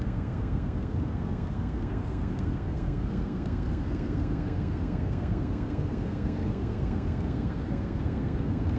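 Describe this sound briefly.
Steady low rumble of distant traffic, with a faint hum that comes and goes.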